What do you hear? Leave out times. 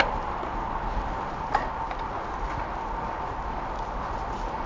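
Road bike coasting downhill: wind rush on the microphone with road noise, and a steady high buzz from freewheeling rear-hub ratchets.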